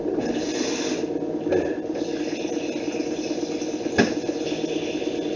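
A steady low rumble with a fine flutter in a small kitchen, with a light knock at the start and a sharp knock about four seconds in as things are handled on the counter.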